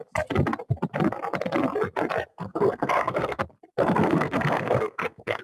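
Harsh, rumbling crackle of noise from a participant's open microphone on a video call, coming in irregular bursts with brief drop-outs. It is interference on the line rather than clear speech.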